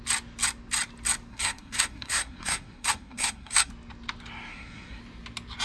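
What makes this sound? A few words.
ratchet wrench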